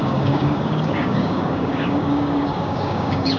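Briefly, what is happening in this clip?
Garden ambience: a steady faint hiss with scattered short bird chirps and calls.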